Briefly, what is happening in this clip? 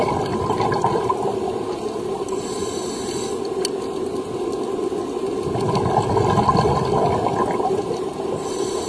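Scuba diver breathing through a regulator, heard underwater.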